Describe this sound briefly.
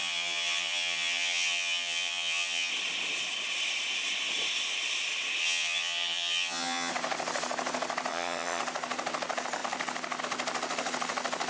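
Bell helicopter's turbine whining at a steady high pitch over the rapid chop of its spinning main rotor.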